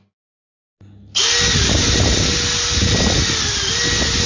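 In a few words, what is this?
cordless drill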